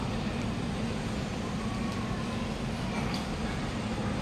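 Busy MRT station platform ambience: a steady low hum of train and station machinery, with faint voices of passengers.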